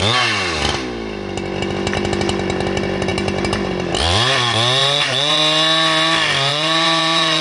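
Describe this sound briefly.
Husqvarna 395XP 94 cc two-stroke chainsaw with a 1.20 m bar ripping a log lengthwise into planks, its engine speed repeatedly dipping and recovering under the load of the long cut.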